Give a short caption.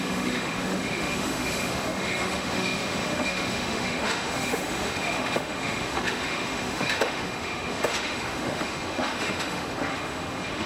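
A diesel-led passenger train passes at close range.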